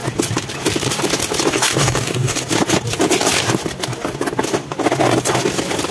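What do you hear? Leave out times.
A tightly sealed parcel being picked at and torn open by hand.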